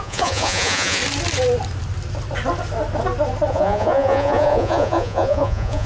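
Chickens clucking in a run of short calls through the second half, after a brief rustling hiss about half a second in, over a steady low rumble.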